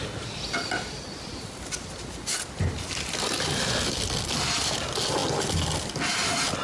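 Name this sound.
blowing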